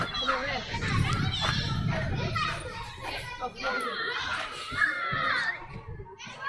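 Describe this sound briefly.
Several children playing and calling out, their high voices overlapping.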